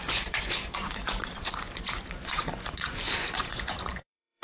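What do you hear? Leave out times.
Kitten lapping milk from a bowl: a run of small, irregular wet clicks.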